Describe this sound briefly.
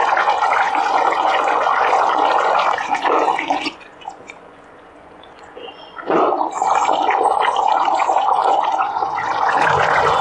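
Thick curry gravy bubbling and sizzling in a pan, with many small pops.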